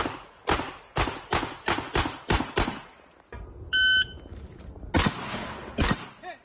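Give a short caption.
Glock 48 9mm pistol fired in quick strings of shots.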